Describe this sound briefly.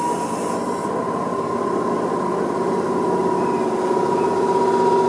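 Onboard equipment of an ex-JNR 101 series electric train standing at a platform: a steady mechanical hum that grows louder.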